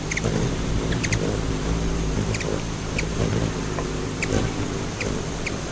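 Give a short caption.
Ruby-throated hummingbird wings humming steadily.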